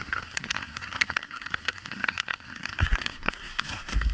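Dirt bike engines running on a muddy trail, with a steady crackle of sharp clicks. About three seconds in, and again near the end, there are strong low thumps from the camera being handled.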